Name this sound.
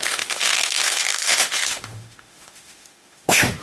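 plastic wrapper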